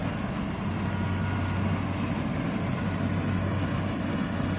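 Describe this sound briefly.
Kubota Harvest King combine harvester running steadily as it cuts standing rice.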